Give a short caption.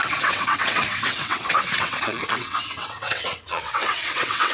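Pit bull panting hard and quickly, a steady run of short breaths, while it bites and worries a monitor lizard.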